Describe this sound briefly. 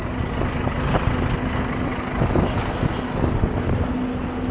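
City street ambience: a steady low rumble of traffic with a constant low hum running through it.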